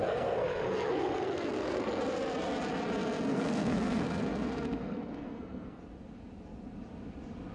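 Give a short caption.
Twin Pratt & Whitney F119 jet engines of an F-22 Raptor in a low display pass.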